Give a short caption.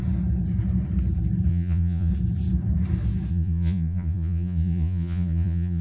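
Hands squeezing and pressing powdery cornstarch and gym chalk, giving faint, irregular crunches and squeaks, over a steady low rumble that is the loudest thing heard.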